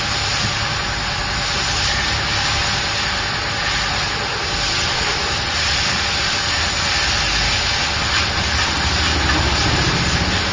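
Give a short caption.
High-pressure washer jet hissing as it sprays water onto a scooter's wheel and underbody, over a steady machine hum.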